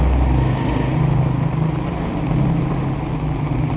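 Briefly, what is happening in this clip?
Car engines running close by in slow traffic on a wet street, a low rumble over a steady hiss.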